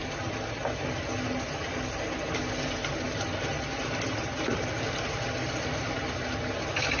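Diced chicken frying with a faint steady sizzle in butter and oil in an enamelled cast-iron Dutch oven, as the pieces are turned with a slotted spoon. There is a sharp knock of the spoon on the pot about four and a half seconds in, and a brief scrape near the end.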